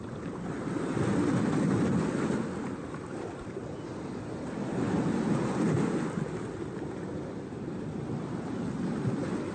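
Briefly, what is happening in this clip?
Ocean surf.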